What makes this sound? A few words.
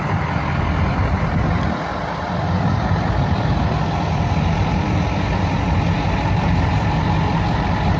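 diesel engine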